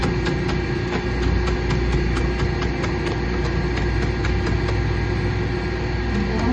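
Tojiro Pro nakiri knife finely slicing leafy greens on a plastic cutting board: a steady rhythm of about four quick knife taps a second against the board, over a steady low hum.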